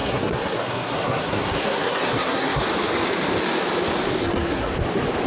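Steady rushing of water from the nearby waterfall and stream, with a few short knocks scattered through it, the sharpest about two-thirds of the way in.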